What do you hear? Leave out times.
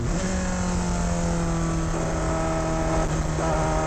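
Onboard sound of a Dallara Formula 3 car's Alfa Romeo four-cylinder racing engine.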